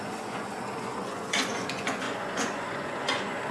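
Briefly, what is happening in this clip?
Oxy-acetylene torch flame hissing steadily while bronze filler rod is fed into the joint of a steel bracket on an exhaust pipe, the torch set to a harsh flame.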